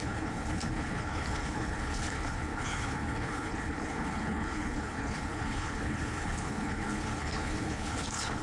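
Steady machine hum holding several steady tones over a low rumble, with a few light clicks or taps.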